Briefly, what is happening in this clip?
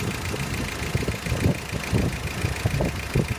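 Mitsubishi Jeep J3's carburetted four-cylinder petrol engine idling steadily with an even pulse, heard with the bonnet open.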